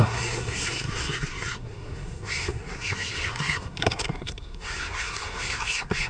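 Fishing reel being cranked to bring in a hooked fish: a rhythmic whirring whine that rises and falls with each turn, in several spells with short pauses between them.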